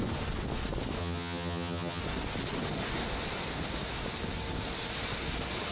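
Broken sea ice grinding and cracking against a vessel's hull as it breaks through the ice: a dense run of irregular crunches and knocks over a steady rush of churned water, with wind on the microphone.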